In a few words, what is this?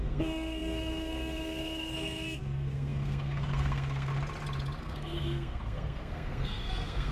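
car horn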